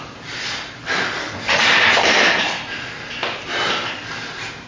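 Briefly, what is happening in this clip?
Hard, gasping breathing of a man working through chest-to-bar pull-ups.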